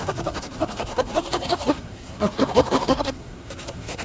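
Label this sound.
hand saw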